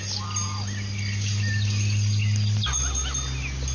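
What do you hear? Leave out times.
Farmyard ambience: birds chirping in short calls over a steady high insect drone.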